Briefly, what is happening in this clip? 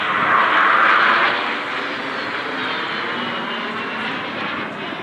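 Aermacchi MB-339 PAN jet trainer's turbojet as the aircraft flies past.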